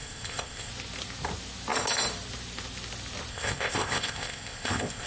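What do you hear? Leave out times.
Plant-based bacon package being handled and pulled open: plastic rustling and crinkling.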